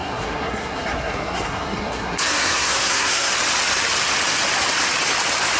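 Small waterfall splashing down a rock face: a steady hiss of falling water that starts suddenly about two seconds in and cuts off abruptly near the end. Before and after it, only a faint low rumble.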